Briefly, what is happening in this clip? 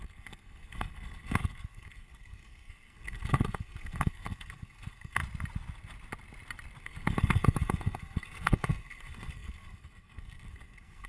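Trek Remedy 8 mountain bike descending a rough gravel and rock trail at speed: a constant rumble of tyres on loose stones with frequent knocks and rattles as the bike hits rocks and bumps. Heavier clatters come now and then.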